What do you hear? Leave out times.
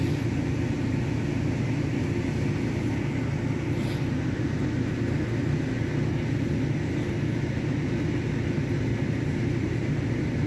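Steady low hum and rumble inside a CTrain light-rail car at a station platform.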